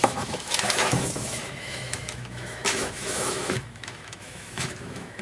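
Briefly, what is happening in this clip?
A large sketchbook being handled on a wooden table: paper rustling and rubbing.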